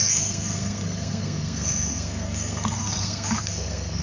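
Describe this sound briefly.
High-pitched squeaks from a macaque.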